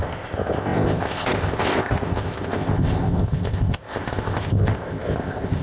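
Skier shuffling about on skis in snow: irregular crunching and scuffing, with one sharp click about three and a half seconds in.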